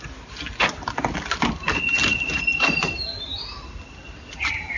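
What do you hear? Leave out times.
Scattered light clicks and taps of pliers and copper wires being twisted and handled inside a metal distribution board, with short high chirps in the background.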